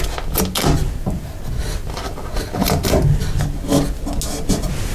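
Masking tape being pressed and smoothed along the wooden inside of a pine chest of drawers: light rubbing and scattered small taps of hands on the wood, the sharpest about a second in.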